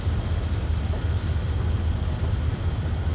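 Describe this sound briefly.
Outdoor ambience dominated by a steady low rumble, like a vehicle running close by, with scattered voices.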